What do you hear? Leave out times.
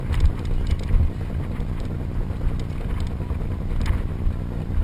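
Mountain bike rolling down a rocky singletrack, heard through its on-board camera: a steady low rumble of wind and vibration on the microphone, with scattered clicks and rattles as the bike goes over stones.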